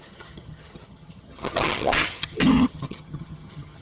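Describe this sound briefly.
Golf club swung at full speed, whooshing through the air and striking the ball off a driving-range mat.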